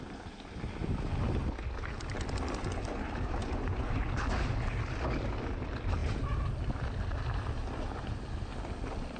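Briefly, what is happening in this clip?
Wind buffeting the microphone of a camera on a moving mountain bike, over the rumble and rattle of the bike rolling along a trail.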